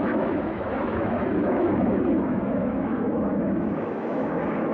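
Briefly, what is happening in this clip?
Boeing F-15QA Eagle's twin GE F110 turbofan engines as the jet passes on a touch-and-go circuit: loud, continuous jet noise with slowly sweeping pitch bands.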